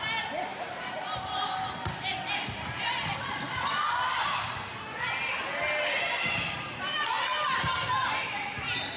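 Indoor volleyball rally: sneakers squeaking on a hardwood gym floor, with the ball struck sharply about two seconds in and players' voices calling out.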